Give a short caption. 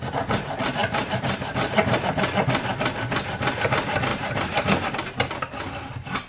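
Coping saw cutting through white plastic pipe by hand in quick back-and-forth strokes.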